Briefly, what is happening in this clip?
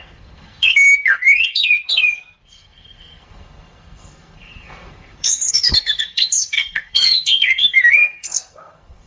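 Chestnut-capped thrush (anis kembang) singing.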